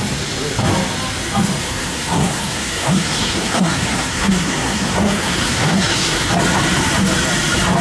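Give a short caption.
BR Standard Class 4MT tank steam locomotive working away under steam.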